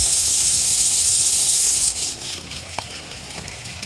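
Steady high-pitched buzzing of insects in summer grass, which drops sharply to a much fainter hiss about two seconds in, with a couple of faint ticks near the end.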